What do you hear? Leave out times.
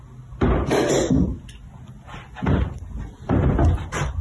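A door being opened and handled: a series of knocks and clunks.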